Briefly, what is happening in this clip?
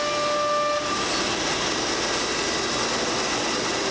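CNC router and its vacuum hold-down pumps running with a steady machine noise.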